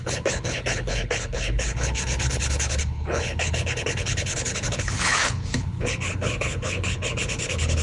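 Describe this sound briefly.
Paper blending stump rubbing graphite shading into a sketchbook page in quick, soft strokes, with a few brief louder scuffs.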